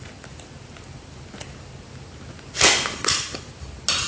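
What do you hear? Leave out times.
Plastic slime container handled and opened.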